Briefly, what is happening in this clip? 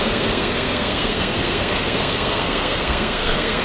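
Steady rushing of water pouring through a river spillway.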